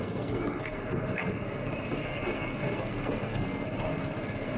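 Motor of a small wooden lake boat running at a steady pitch while under way, with a few faint ticks scattered through it.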